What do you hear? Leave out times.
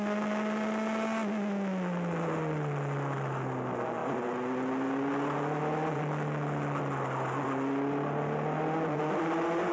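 A Formula 4 race car's engine heard from onboard.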